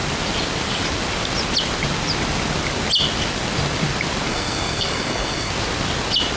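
Finches at the nest giving short, high chirps, about four clear ones, each a quick downward sweep, the loudest about three seconds in and another near the end, over a faint low hum.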